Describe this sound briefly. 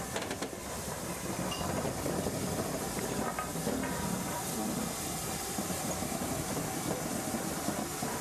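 Standing GNR N2 0-6-2 tank locomotive No. 1744 hissing steam.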